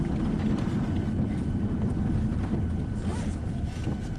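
Steady low rumble of a vehicle heard from inside the cabin, with the windshield wipers sweeping across the glass.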